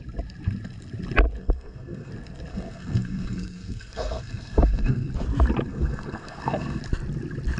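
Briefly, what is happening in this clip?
Underwater sound of scuba diving: divers' exhaled bubbles gurgling in irregular surges.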